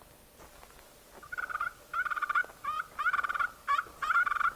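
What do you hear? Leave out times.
Hand-held pot-and-striker friction turkey call being worked.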